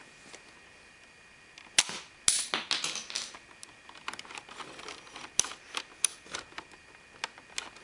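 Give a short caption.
Plastic clicks and snaps of a Lego Technic gun mechanism being worked by hand: irregular sharp clicks.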